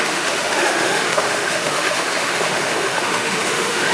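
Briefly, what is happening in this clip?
Mountain stream rushing over rocks, a steady wash of water.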